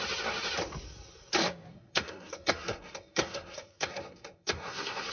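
Engine turned over by its starter from a remote starter button, not firing. First a crank of about a second, then five short bumps of the starter, then a steady crank from about four and a half seconds in.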